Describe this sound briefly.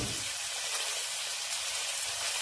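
Diced chicken thighs sizzling steadily in butter in a nonstick skillet as they brown.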